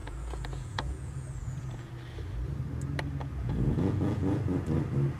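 Car engine running, heard from inside the cabin as a steady low drone while the car rolls slowly, with a few light clicks.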